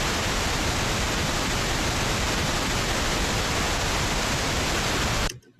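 Pink noise test signal played back from a Pro Tools track: a steady, even hiss, the constant source used for tuning a room. It cuts off suddenly near the end.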